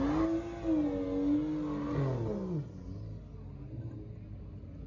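Car engine revved hard during a burnout, its pitch climbing, holding high, then falling away about two and a half seconds in, followed by a lower, steadier rumble.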